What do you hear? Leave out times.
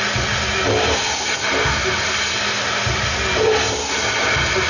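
CNC lathe cutting threads into a spinning steel part with a custom form tool: a steady machining hiss.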